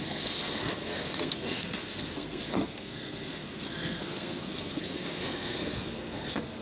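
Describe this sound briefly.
Steady wind noise on the microphone aboard a small boat on the water.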